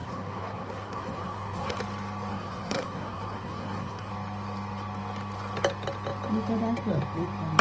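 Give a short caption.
An electric kitchen machine's motor making fruit and vegetable juice, running with a steady hum. Scattered short knocks and clatters come as produce is fed in and moved around.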